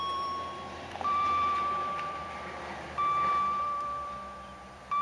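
2005 Jaguar S-Type R's dashboard warning chime: a soft bell-like tone that repeats about every two seconds, each ring fading slowly before the next one.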